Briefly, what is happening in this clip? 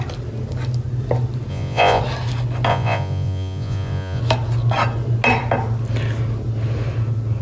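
A wooden spoon knocking and scraping in a nonstick electric skillet while food is served: scattered sharp knocks and clinks.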